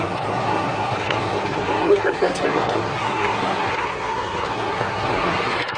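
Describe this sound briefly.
Bus engine running and road noise heard from inside the moving bus, a steady hum with a couple of sharp rattles.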